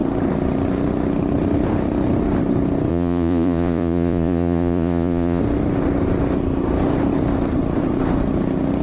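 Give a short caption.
Mini bike engine running steadily at a nearly constant speed while riding, with little change in pitch.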